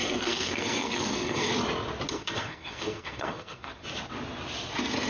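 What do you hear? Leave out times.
Milk squirting in quick, rhythmic spurts into a metal bucket as a buffalo is milked by hand.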